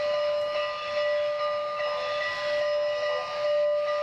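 Steam-whistle sound from the onboard sound system of an O-gauge model of a Norfolk & Western class J Northern locomotive, held long and steady as a chord of several notes, rising and falling in level about once a second.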